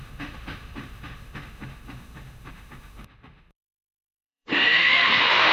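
Battery toy train running on plastic track, clicking evenly about four times a second. The sound cuts out abruptly near three and a half seconds in, and about a second later a loud hiss with a high whistling tone starts.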